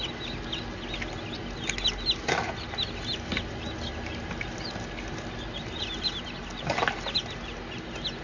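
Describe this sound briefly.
Newly hatched chicken chicks peeping continuously, many quick falling peeps overlapping. A few sharp taps and a steady low hum sound underneath.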